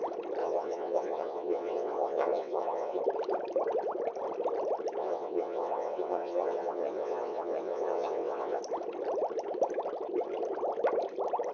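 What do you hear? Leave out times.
Continuous water bubbling: a dense, steady stream of small bubbles popping, with no change throughout.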